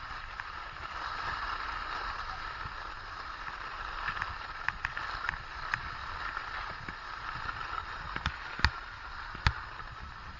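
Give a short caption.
Skis sliding and scraping over groomed snow, a steady hiss, with wind rumbling on the microphone. A few sharp clicks cut through.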